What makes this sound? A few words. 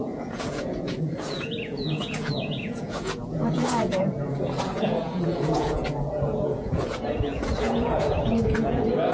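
ambience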